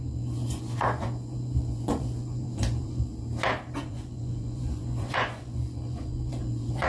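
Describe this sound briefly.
Potatoes being peeled by hand over a stainless steel sink.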